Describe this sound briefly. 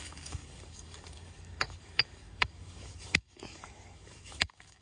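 Rock hammer striking a stone to crack it open.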